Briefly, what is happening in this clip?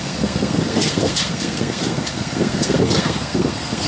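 Kubota crawler combine harvester running and creeping forward.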